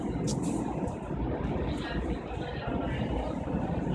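Inside a Renfe Civia electric commuter train running at speed: a steady rumble of wheels on rail and carriage noise, with a couple of brief clicks.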